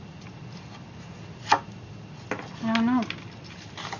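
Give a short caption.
Sheets of copy paper being handled and folded.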